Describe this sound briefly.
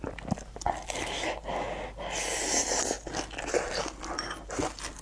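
Close-miked chewing and biting of crunchy food, with dense, irregular crisp crackles and wet mouth sounds.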